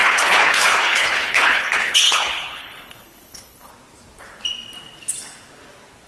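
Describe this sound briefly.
Spectators applauding after a point.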